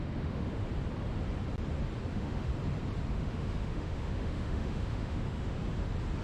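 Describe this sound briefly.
Whitewater rushing steadily over rocks below a waterfall: an even, unbroken hiss with a deep low rumble underneath.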